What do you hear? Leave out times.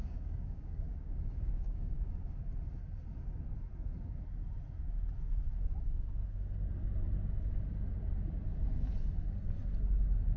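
Bus engine and road noise heard inside the passenger cabin.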